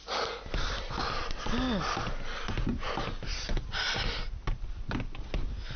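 A man's heavy breathing and gasps, with a short rising-and-falling 'ooh' about one and a half seconds in, over a run of quick, sharp clicks and taps.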